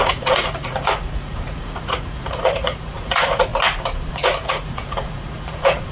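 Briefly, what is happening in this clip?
Wooden colored pencils clinking and clattering against each other and against a ceramic pencil pot as a hand rummages through them.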